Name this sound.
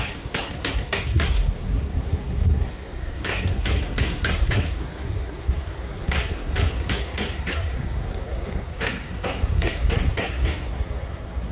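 knocking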